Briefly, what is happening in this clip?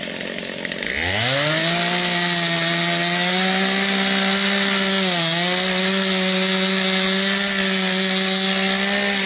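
Two-stroke Stihl chainsaw running at full throttle, cutting into a broken tree limb.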